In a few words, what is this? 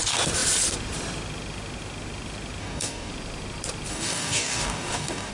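rubber stamp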